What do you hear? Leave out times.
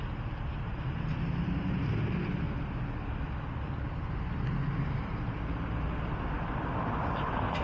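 Street traffic: cars passing on the road over a steady low rumble.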